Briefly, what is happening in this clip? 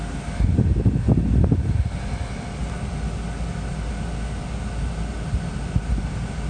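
Steady low hum of a car, heard from inside the cabin.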